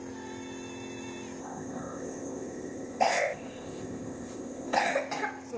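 A child coughing through a nebulizer mask during an asthma treatment: one loud cough about three seconds in, then a quick run of several coughs around five seconds. A steady hum runs underneath.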